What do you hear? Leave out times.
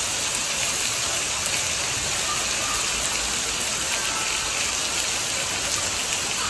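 Heavy rain pouring down onto a street, balconies and rooftops.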